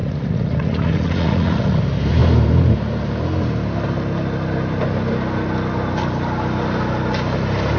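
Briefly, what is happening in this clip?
A 250cc side-by-side UTV's engine running with changing revs as it drives through shallow river water, with water splashing from its wheels.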